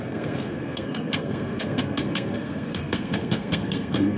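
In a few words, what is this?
tool strikes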